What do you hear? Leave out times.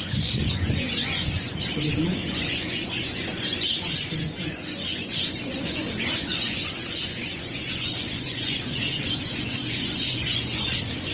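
Many caged budgerigars chirping and chattering at once in a dense, unbroken chorus.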